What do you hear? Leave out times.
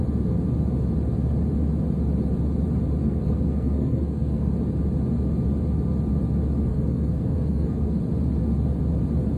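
Steady cabin noise inside a Sukhoi Superjet 100 in flight: a deep, even rumble from its SaM146 turbofan engines and the airflow, with a faint steady whine over it.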